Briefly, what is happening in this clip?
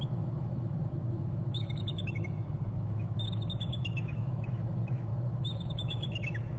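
Bald eagle giving its high, chittering call.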